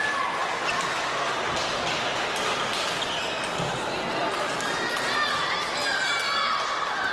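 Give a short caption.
Badminton hall ambience: repeated sharp racket strikes on shuttlecocks and footfalls on the wooden court floor, over indistinct chatter of many voices in a large, echoing hall.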